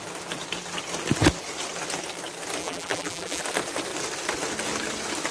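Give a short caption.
Water pattering on tomato leaves and straw mulch, a steady patter of many small drops.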